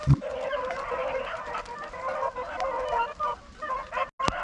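A pack of beagles baying on a rabbit's trail, many short overlapping calls from several dogs. A brief low thump comes about a third of a second in.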